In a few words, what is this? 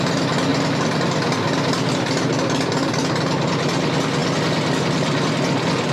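motorcycle engine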